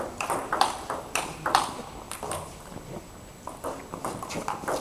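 Table tennis ball clicking back and forth off the paddles and the table in a rally, with a brief lull about halfway through before the hits resume.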